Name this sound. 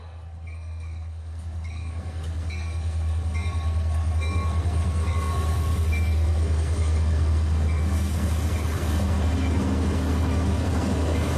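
train horn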